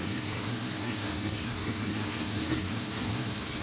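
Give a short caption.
Steady rushing wind noise on the nest-camera microphone.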